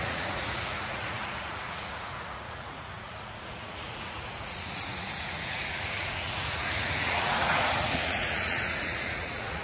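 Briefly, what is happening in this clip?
Steady rushing noise of wind and road traffic.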